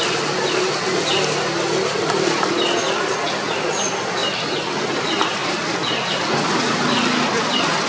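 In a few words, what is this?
rooster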